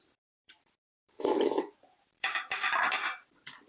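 Close-miked mouth sounds of drinking banga soup straight from a glass bowl: a short throaty sound about one and a half seconds in, then a longer, noisy slurp, with a couple of sharp clicks.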